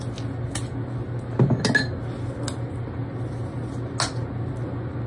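Sharp plastic clicks from a NARS blush compact and makeup brush being handled: a cluster of clicks about two seconds in and a single loud click about four seconds in.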